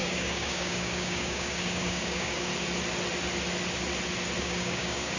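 Steady low electrical hum with an even hiss, as from a running fan or motor.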